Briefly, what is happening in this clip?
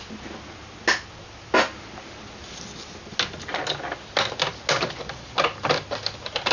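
Plastic screen bezel of an Asus X54C laptop being pressed onto the display lid.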